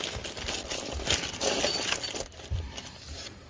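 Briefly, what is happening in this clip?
Irregular metallic clinks and knocks.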